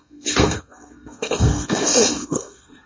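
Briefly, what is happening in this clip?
Scattered small clicks and knocks in a small room.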